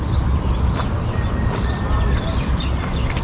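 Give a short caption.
Outdoor ambience in a date palm grove.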